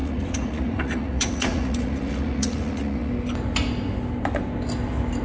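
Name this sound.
lathe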